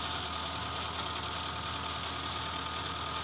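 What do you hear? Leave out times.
Komatsu backhoe's diesel engine idling steadily.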